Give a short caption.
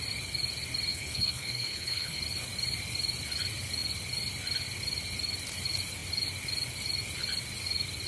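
Steady nighttime chorus of crickets and other insects, a continuous high pulsing trill.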